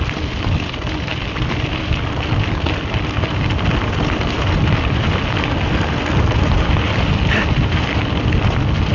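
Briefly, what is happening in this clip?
Tyres rolling over a loose gravel road, a steady crackling crunch of stones, with wind rumble on the microphone.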